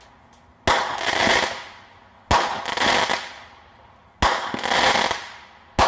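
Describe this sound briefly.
Brothers 'Left in the Dark' 15-shot consumer firework cake firing.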